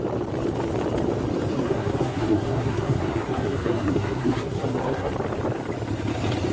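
Honda CB750 Four chopper's air-cooled inline-four engine running steadily as the bike is ridden along the road.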